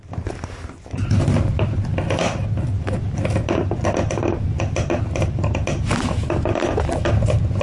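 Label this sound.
sugar glider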